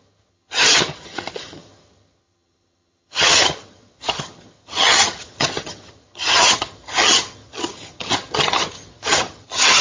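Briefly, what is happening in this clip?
A small kiridashi carving knife slicing through a sheet of lined paper, testing the freshly made edge. Short, crisp cutting strokes.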